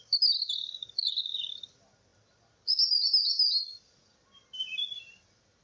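A bird singing in three bursts of high, rapid chirping, each about a second long, with short pauses between.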